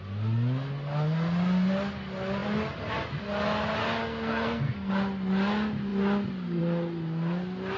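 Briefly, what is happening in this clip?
Supercharged Toyota Land Cruiser 80-series engine revving hard under load as the truck claws up a rutted mud hill.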